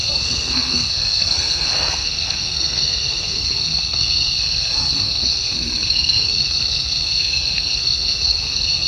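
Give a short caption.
Steady chorus of insects: several high-pitched trills ringing together without a break, the lowest one pulsing slightly. A faint low rumble lies beneath.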